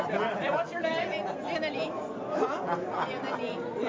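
Several people talking at once, close by, in overlapping chatter that the recogniser could not make into words.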